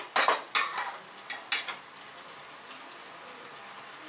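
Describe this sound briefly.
Spatula scraping and knocking against a kadai as chicken is stirred over a high flame.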